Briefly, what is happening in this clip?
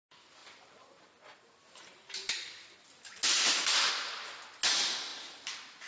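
Spring-piston air rifles firing on a shooting line.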